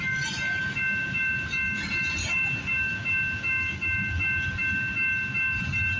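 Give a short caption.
Double-stack intermodal freight cars rolling past a grade crossing with a steady low rumble of wheels on rail. A railroad crossing bell rings continuously over it as a rapid, even, high-pitched ringing.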